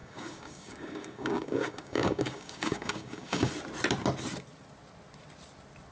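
A thin cardboard sheet of punch-out game tokens being pried and slid out of a plastic box insert: scraping and rustling with several sharp clicks and taps, stopping about two-thirds of the way through.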